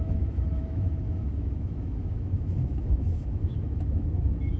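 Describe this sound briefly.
Steady low rumble of road and engine noise heard from inside a moving car.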